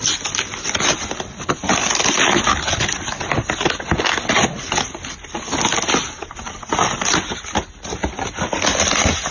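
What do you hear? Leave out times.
Dogs tearing and chewing a cardboard box and the white foam packing inside it: a continuous, uneven run of crunching, ripping and crackling.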